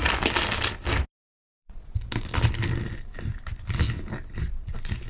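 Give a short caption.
Hands squeezing, pressing and poking thick white slime: a dense run of sticky crackling and squishing.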